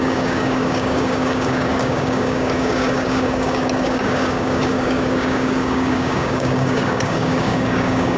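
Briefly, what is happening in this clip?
Small metal-melting furnace running with a steady rushing noise and a constant low hum while aluminium melts in its crucible.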